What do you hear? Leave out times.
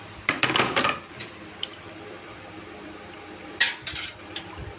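Cut coffee jelly cubes being scraped off a wooden cutting board with a knife into a stainless steel pot of milky liquid. There are a few short scraping, splashing and clinking sounds.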